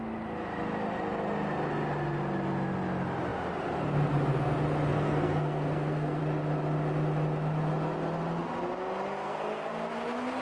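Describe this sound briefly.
Cadillac CTS-V's supercharged 6.2 L LSA V8, fitted with aftermarket headers, running hard on a chassis dynamometer.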